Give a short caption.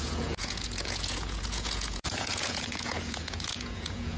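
Plastic and paper packaging crinkling and rustling as snacks are picked up and handled, in many short crackles, over a steady low hum.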